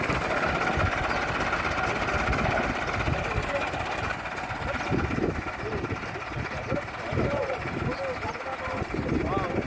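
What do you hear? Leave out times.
Massey Ferguson tractor's diesel engine running steadily, with people's voices over it.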